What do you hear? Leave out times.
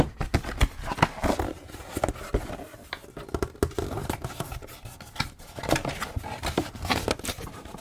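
Cardboard diorama wall panels being handled, folded and slotted together by hand: an irregular run of scrapes, taps and rustles.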